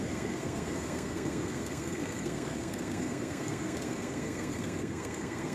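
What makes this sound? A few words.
forge blower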